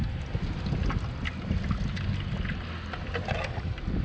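Wind buffeting the microphone, a steady low rumble, with a few light clinks of a metal fork and pot against aluminium mess tins.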